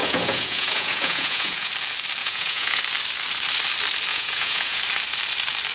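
Marinated chicken breasts frying in olive oil on a hot barbecue plate: a steady, crackling sizzle, joined by sliced vegetables being laid onto the plate beside them.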